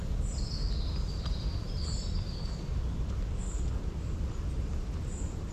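Forest birds singing: a short high chirp repeated about every one and a half seconds, and a longer high warbling phrase in the first half, over a steady low rumble.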